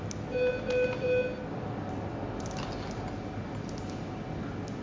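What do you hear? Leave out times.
Electrosurgical generator activation tones during laparoscopic dissection.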